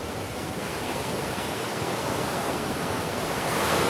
Porto, west corner of the city, at the beach - angler in the wind
a short walk on the windy beach. muscular waves slash at the sand. many terns sitting around, crying out occasionally. two anglers shouting to each other. wind shredding the words, they finally let it slide as the wind is too strong to communicate.